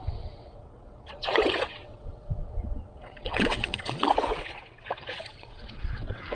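Hooked largemouth bass thrashing at the water surface beside a kayak, splashing in several separate bursts, the loudest about three to four seconds in as it comes out of the water on the line.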